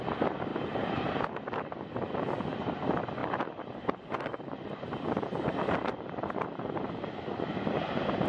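Boeing 777-300ER's General Electric GE90 jet engines running at taxi power, a steady rushing jet noise as the airliner taxis on the runway. Gusts of wind buffet the microphone throughout.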